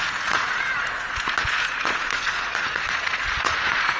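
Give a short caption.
New Year's fireworks and firecrackers going off all over a city: a dense, continuous crackle of pops and bangs, with a few whistles sliding down in pitch.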